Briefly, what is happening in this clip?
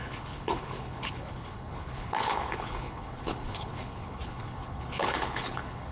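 Tennis balls struck by rackets during serve practice on a hard court.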